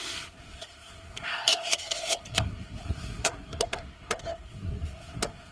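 Metal parts of a compact camping stove system clinking as the cooking pot and its pieces are fitted together over the gas canister: a series of sharp clinks, each with a short metallic ring. Wind rumbles on the microphone underneath.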